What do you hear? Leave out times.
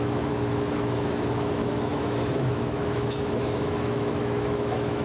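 Steady workshop machinery noise: a continuous hiss over a steady mechanical hum, unchanging throughout.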